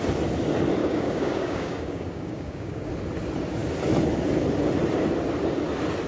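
Small sea waves washing in and breaking just below, swelling twice, about a second in and again around four seconds in, the second the louder, with wind buffeting the microphone.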